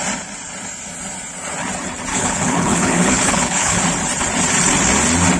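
A matchstick chain flares up, then a ground firework sprays sparks with a steady rushing noise that grows much louder about two seconds in.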